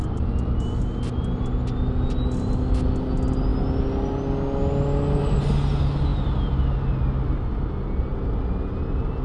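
Mitsubishi Evo X turbocharged four-cylinder accelerating, heard inside the cabin. Its Precision 6266 turbo, fitted with a T51R-mod compressor housing, whines loudly, climbing steadily in pitch for about six seconds. The whine then falls away as the engine note drops, and rises briefly again near the end.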